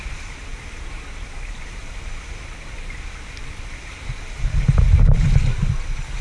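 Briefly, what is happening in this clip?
Water lapping in a pool.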